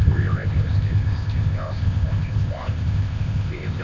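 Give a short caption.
BMW R1250RS's boxer-twin engine idling steadily throughout.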